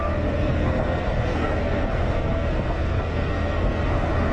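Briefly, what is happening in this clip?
Steady travelling noise of a vehicle on a highway: engine, tyre and wind noise with a constant low rumble.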